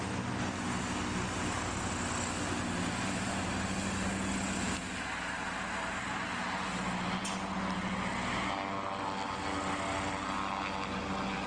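Zeppelin NT airship's piston engines and propellers droning steadily overhead, the engine tone shifting a little about five and again about eight and a half seconds in. A short click about seven and a half seconds in.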